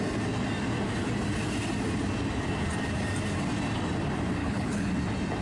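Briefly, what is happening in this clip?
Double-stack intermodal container train rolling past: the steady rumble of loaded well cars, with wheels clacking over the rail joints.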